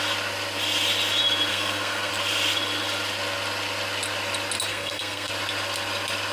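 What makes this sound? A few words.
metal lathe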